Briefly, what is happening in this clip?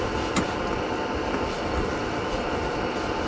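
A steady mechanical hum runs throughout, with a few short sharp clicks and taps over it.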